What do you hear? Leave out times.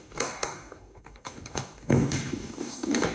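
Hands handling a large striped gift egg box: scattered clicks, taps and knocks on its surface as it is turned and worked at to open it.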